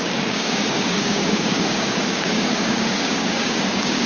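Steady, even outdoor background hiss, with a faint click about four seconds in.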